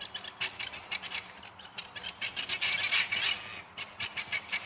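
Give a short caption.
Several helmeted guinea fowl calling in a fast, rattling chatter of short cries.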